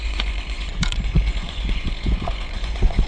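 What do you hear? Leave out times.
Top-handle chainsaw running at idle.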